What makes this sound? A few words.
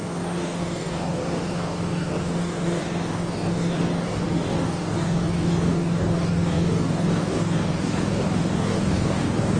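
boat engine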